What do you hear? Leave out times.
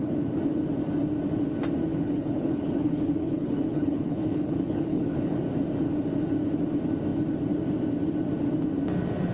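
Cabin noise of a Boeing 737-700 in flight, heard from a seat over the wing: the steady drone of its CFM56-7 turbofan engines under a rush of airflow.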